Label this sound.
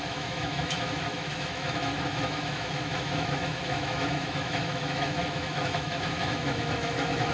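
tumble dryer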